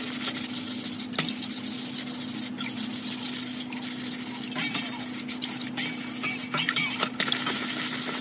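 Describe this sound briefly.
Wet sanding by hand in a steel basin of water: sandpaper scrubbing on a primed round drill part.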